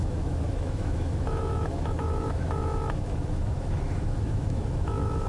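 Ringing tone of an outgoing mobile phone call, heard from the phone's speaker as a British double ring: short buzzy rings in pairs, over the steady low rumble of a moving passenger train.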